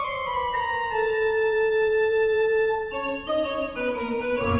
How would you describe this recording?
Bei einer Gesangsprobe. Der Organist Konrad Weiss improvisiert in einer Pause auf der kleinen Kirchenorgel. Wie so oft drücke ich zu spät auf den Rec Knopf. Juni 1998